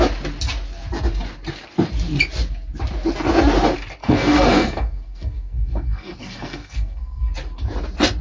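Items being shuffled and pressed into a large cardboard shipping box: rubbing, rustling and scattered knocks, with a longer stretch of scraping from about three to four and a half seconds in.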